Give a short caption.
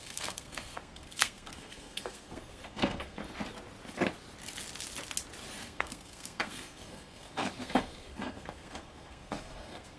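Crisp crusts of freshly baked baguettes crackling as hands grip, squeeze and lift the loaves, in scattered sharp crackles and rustles.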